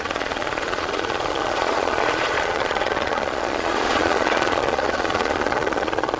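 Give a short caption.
Aerospatiale AS350B Ecureuil helicopter hovering low.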